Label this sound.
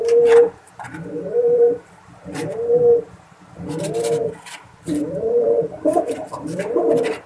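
pigeon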